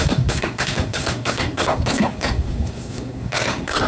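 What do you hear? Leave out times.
A deck of cards being shuffled by hand: a rapid, irregular run of soft card clicks and slaps.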